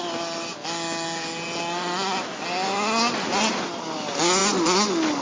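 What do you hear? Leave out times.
Losi MTXL 1/5-scale monster truck's OBR G340 SS gasoline two-stroke engine, just broken in, revving in repeated bursts as the truck is driven, the pitch rising and falling many times.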